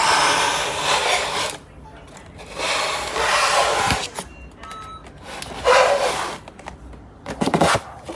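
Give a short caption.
Hands rubbing, scraping and tapping on a cardboard toy box with a clear plastic window.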